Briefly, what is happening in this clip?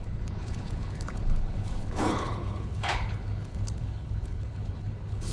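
Charcoal burning with open flames in a stainless steel pan: a steady low rumble with crackles.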